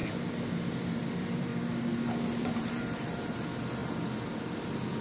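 PET bottle blow-moulding machine running: a steady hum and hiss, with a low steady tone that cuts off about two and a half seconds in, just after a single click.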